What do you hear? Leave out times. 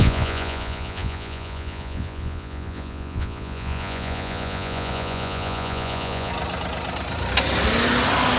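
1996 Daihatsu Hijet van's twin-cam 16-valve engine idling steadily.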